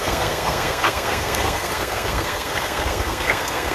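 Shallow creek water flowing in a steady wash, with wind rumbling unevenly on the microphone.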